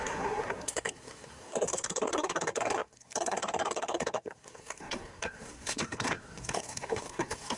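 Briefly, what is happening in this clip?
Irregular sharp clicks, knocks and clanks of hand-tool work bolting heavy timber sills onto a truck's steel chassis frame.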